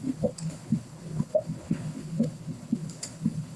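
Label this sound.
clicks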